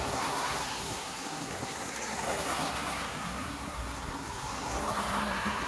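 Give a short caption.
City street traffic.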